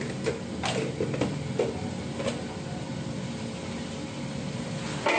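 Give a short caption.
Kitchen handling noises.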